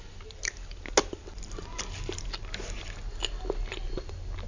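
Close-miked chewing of soft, sauce-soaked food, with wet mouth clicks and smacks scattered throughout; the sharpest click comes about a second in.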